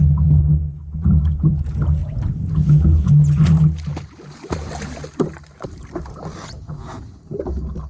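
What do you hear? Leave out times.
Snapper being brought to the side of a fishing jet ski and lifted from the water: splashing and scattered knocks.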